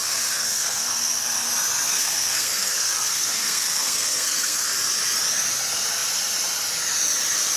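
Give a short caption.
Kärcher SC3 steam cleaner jetting steam from its hand wand: a steady, loud hiss.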